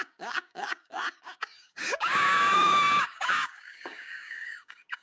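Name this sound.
laughter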